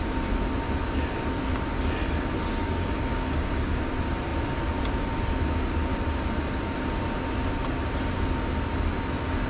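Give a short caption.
Steady mechanical drone and rumble with a constant high whine running through.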